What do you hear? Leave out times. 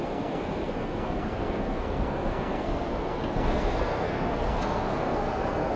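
Strong wind buffeting the microphone over the sound of surf.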